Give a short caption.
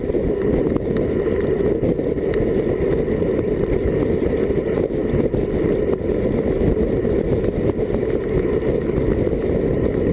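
Steady wind rush on an action camera's microphone during a bicycle descent at about 38 km/h.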